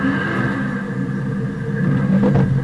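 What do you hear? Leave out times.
John Deere 7520 tractor's six-cylinder diesel engine running steadily and loudly close up, with a fainter whine above it whose pitch wanders.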